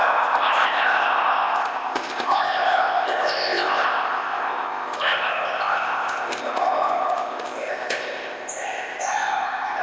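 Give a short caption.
Futsal being played in an echoing sports hall: players' shouts ring out, with the thuds of the ball being kicked and bouncing on the court and short high squeaks scattered through.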